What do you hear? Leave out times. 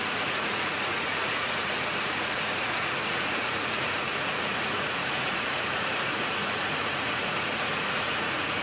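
Corn stalk silage baler running steadily, a dense mechanical noise from its rollers and drive as chopped stalks feed into the baling chamber.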